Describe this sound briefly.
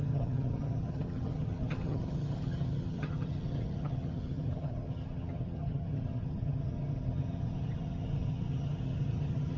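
Case excavator's diesel engine running steadily while the boom and bucket dig, heard from inside the cab. A few clunks are heard over it.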